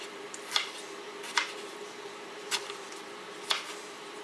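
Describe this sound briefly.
Chef's knife cutting red bell pepper and tomato on a wooden cutting board.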